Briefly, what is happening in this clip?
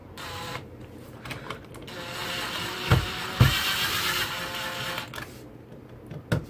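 Makita cordless drill with a driver bit running the mounting screws of an electrical outlet.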